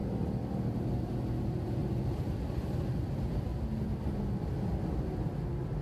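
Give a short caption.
2016 Holden Commodore SS's 6.2-litre V8 engine heard from inside the cabin under hard track driving, its pitch rising and falling through the gears and corners, over steady tyre and road noise.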